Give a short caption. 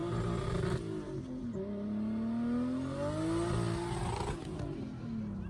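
A Toyota Hilux pickup's swapped-in 2JZ-GTE turbocharged straight-six accelerating hard. Its pitch climbs and drops repeatedly as it pulls through the gears.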